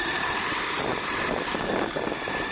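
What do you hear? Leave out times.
Tractor's diesel engine running steadily.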